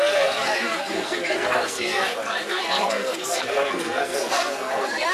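Several people chatting at once, with overlapping conversation and no single clear voice.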